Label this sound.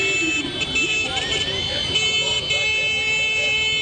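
motorcycle horn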